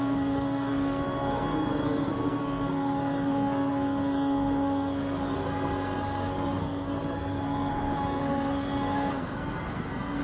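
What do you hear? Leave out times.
Road milling machine's diesel engine running steadily at idle, with a strong steady droning tone over it.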